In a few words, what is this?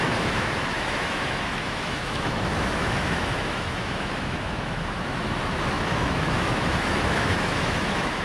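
waves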